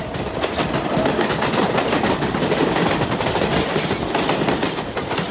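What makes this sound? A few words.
subway train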